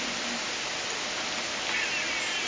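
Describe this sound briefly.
Outdoor ambience.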